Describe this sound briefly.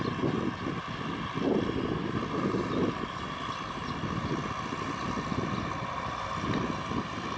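Kubota M6040SU tractor's diesel engine running steadily under load, pulling a disc plough through dry soil.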